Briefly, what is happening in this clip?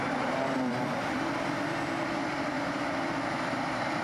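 Heavy farm machinery at work chopping grass silage: the diesel engines of a self-propelled forage harvester and a tractor with a tipping trailer running steadily under load.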